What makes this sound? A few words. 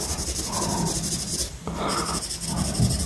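pencil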